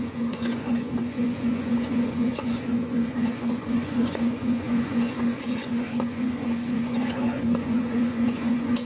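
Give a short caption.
Metal spoon stirring and scraping raw chicken pieces around an aluminium cooking pot, with repeated clinks against the pot's sides, over a steady low hum.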